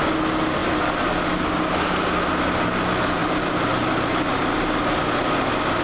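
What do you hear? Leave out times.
Farm tractor's engine running steadily while towing a wagon, its pitch shifting slightly a couple of times.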